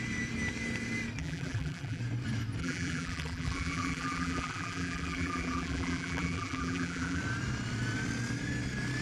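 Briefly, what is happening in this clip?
Racing ride-on lawn mower engine running hard at full throttle.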